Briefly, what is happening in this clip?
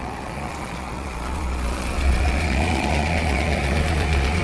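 Forklift engine running steadily with a low hum.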